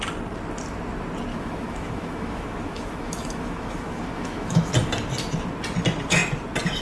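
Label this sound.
cutlery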